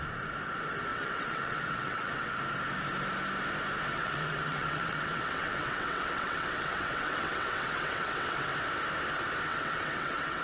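Steady rush of wind and road noise on a car-mounted camera at high speed, with a faint engine drone underneath that fades about halfway through.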